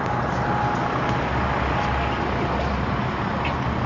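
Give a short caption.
Steady road traffic noise from vehicles passing on a nearby street, an even wash of sound with no distinct events.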